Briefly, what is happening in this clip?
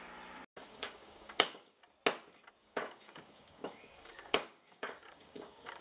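Hand tools knocking and clinking on a plywood bench as copper windings are pulled off transformer coils, over a steady low hum.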